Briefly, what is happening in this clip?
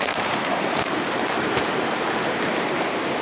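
Steady rushing of a rocky mountain river.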